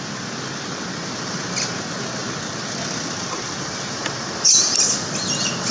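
Young long-tailed macaque giving a run of shrill, pitch-bending squeals, starting about three-quarters of the way through, the first the loudest.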